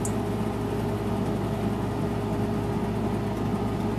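Battered broccoli florets frying in hot oil in a pan, a steady low sizzle with a faint hum underneath. A single light click comes just after the start.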